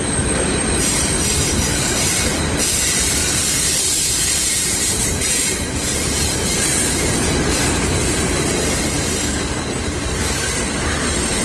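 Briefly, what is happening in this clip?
Union Pacific intermodal freight cars rolling steadily past: a continuous rumble and rattle of steel wheels on rail, with thin, high wheel squeals now and then.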